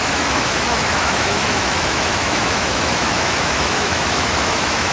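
Steady rushing of flowing water, even and unbroken, with no distinct events.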